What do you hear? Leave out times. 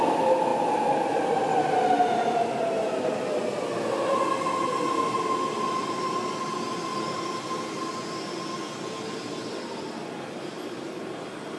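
8-car BART train pulling into the station and slowing to a stop.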